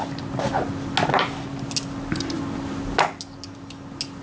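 Geomag magnetic rods and steel balls clicking as they snap together and tap on a wooden table: several sharp clicks, two close together just over a second in and the loudest about three seconds in.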